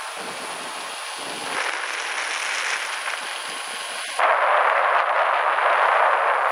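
Wind rushing over the microphone of a camera on a moving motorbike, with a much louder burst of wind buffeting about four seconds in that cuts off suddenly some two and a half seconds later.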